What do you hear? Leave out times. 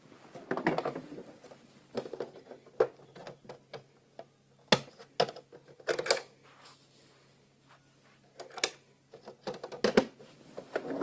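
Hands handling a plastic toy DHL van: scattered sharp clicks and snaps of its plastic doors and hinges opening and closing, with short spells of plastic rubbing and rattling.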